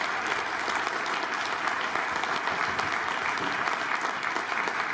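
Audience applauding: dense, steady clapping that holds an even level throughout.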